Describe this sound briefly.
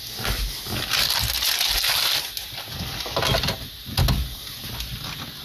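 The 2009 Scion xB's plastic centre dash trim and factory radio are being pulled out by hand.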